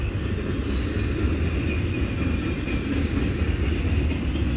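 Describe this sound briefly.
Double-stack intermodal freight train of container well cars rolling past with a steady rumble of wheels on rail.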